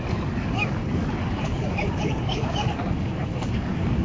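Busy food-court background: a steady low hum with indistinct chatter of other diners, and one small click about three seconds in.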